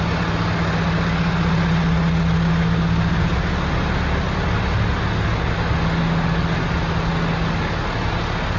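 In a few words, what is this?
truck engine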